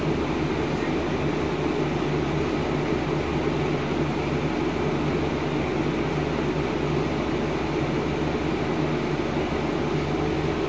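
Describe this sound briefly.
Scania N230UD double-decker bus's five-cylinder diesel engine running, heard inside the upper deck as a steady low hum with an even rush of fan and road noise.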